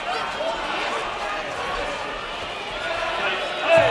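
Several voices overlapping across a sports hall: shouted coaching and chatter from around the mat, with a louder shout near the end.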